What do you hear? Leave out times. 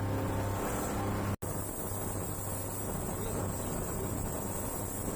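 Skymen ultrasonic cleaner running with carburettor parts in its tank of cleaning solution: a loud, steady buzz with a low hum and a thin high tone.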